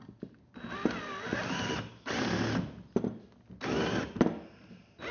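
A cordless drill drives a wood screw into a pocket hole in four short runs of about a second each, its whine wavering up and down. The driver bit is stripped and does not hold the screw head well.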